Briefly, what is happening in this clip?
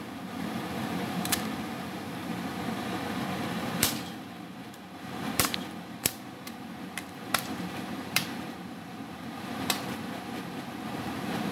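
Popcorn kernels popping in hot oil in a stainless-steel pot, sparse and irregular pops over a steady hiss, the last kernels of a nearly finished batch.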